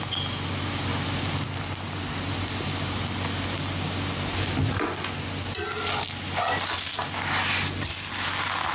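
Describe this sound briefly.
Oiled dough sheets sizzling steadily on a hot electric griddle, with short bursts of handling noise as hands press, pat and turn the dough.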